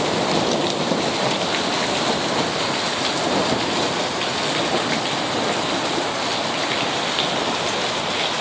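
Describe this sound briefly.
Heavy rain pouring steadily in a thunderstorm.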